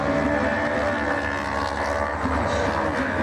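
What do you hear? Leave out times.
Several racing motorcycle engines running hard through a corner, their pitch rising and falling as the riders work the throttle and change gear, with the sounds of more than one bike overlapping.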